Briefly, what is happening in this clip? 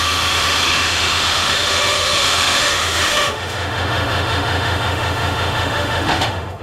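Delta scroll saw running, its blade rasping through a nailed-together stack of thin boards over a pulsing motor hum.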